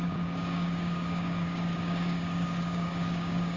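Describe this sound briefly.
John Deere combine harvester running while cutting triticale: a steady machine drone with a constant low hum and a thin high whine, growing fuller and louder as it comes closer.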